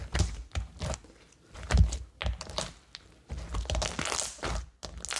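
Slime Yoda's ultra-thick glossy slime being stretched, folded and squeezed by hand, giving a string of irregular pops and crackles with soft thuds as air is worked into it to inflate it.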